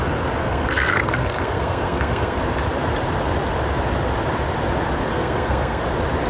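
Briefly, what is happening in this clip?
Steady rush of fast-flowing river water.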